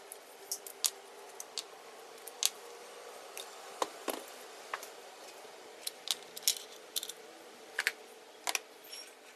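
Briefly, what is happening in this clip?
Small plastic and metal parts of a KWA KRISS Vector gas-blowback airsoft gun handled and set down on a cutting mat.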